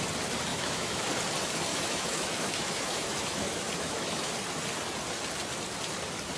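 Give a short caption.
Heavy rain pouring onto a wet paved courtyard, a steady dense hiss of drops splashing into standing water.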